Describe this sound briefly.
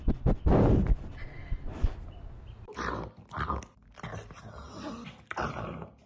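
A dog sniffing and huffing hard in rapid, loud strokes close to the microphone.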